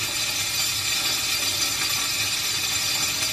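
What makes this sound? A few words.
frying pan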